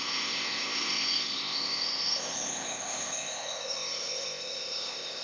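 Electric ducted fans of an RC VTOL jet model spooling up as it lifts into a hover: a multi-tone whine that rises in pitch over a second or two, then settles and holds steady.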